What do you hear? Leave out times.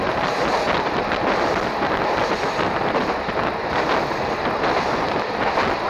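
Diesel railcar running along the track, heard from beside its open window: a loud, steady rush of wind and wheel-on-rail noise.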